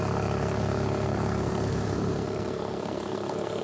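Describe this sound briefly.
Predator 420cc single-cylinder engine driving a Mud-Skipper surface-drive mud motor, running steadily with the boat under way.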